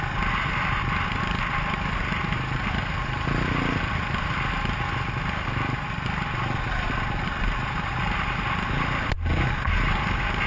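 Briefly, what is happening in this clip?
KTM dirt bike's engine running steadily at trail speed, heard from a helmet-mounted camera.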